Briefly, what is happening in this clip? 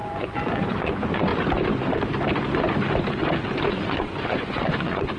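Clatter of a horse-drawn cart on the move: hooves and wooden wheels knocking in a quick, uneven run of many short knocks.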